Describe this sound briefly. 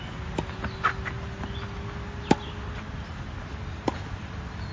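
Tennis ball struck by racket strings during a doubles rally.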